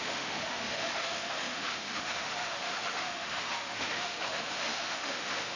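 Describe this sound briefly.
Metal shredder running as it shreds aluminium iPad casings, a loud steady grinding and rattling laced with dense clicking as the torn aluminium pieces clatter out of the chute onto the pile.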